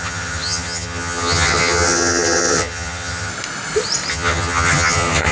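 Indian spectacled cobra hissing once, a long breathy hiss of a little over a second starting about one and a half seconds in, given with its hood spread in a defensive display.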